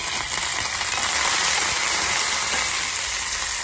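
Fresh curry leaves sizzling in hot oil with cumin seeds and dried red chillies in a small steel kadai: a steady, dense sizzle with small crackles, the tempering (tadka) for a chutney.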